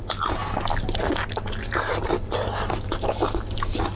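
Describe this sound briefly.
Close-up ASMR biting and chewing of sauce-glazed beef on the bone, one bite after another with short pauses between.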